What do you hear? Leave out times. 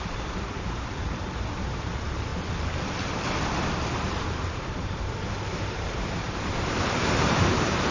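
Ocean surf.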